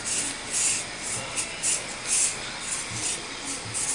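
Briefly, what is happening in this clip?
Small paintbrush stroking and dabbing paint onto window glass.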